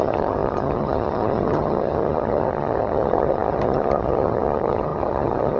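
Wind buffeting the microphone: loud, steady low-pitched noise.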